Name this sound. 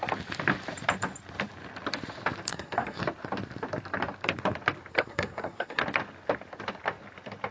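tapping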